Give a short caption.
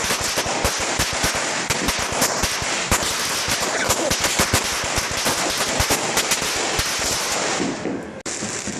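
Fireworks and firecrackers going off.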